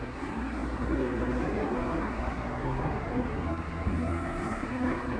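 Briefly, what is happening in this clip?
City street traffic: motor vehicles running and passing with a steady low rumble.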